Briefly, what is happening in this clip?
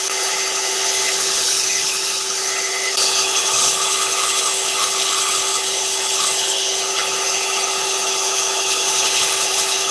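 Bandsaw running and cutting through the ends of curved wooden pieces: a steady motor hum with a high hissing whine, its pitch dipping slightly now and then as the blade bites.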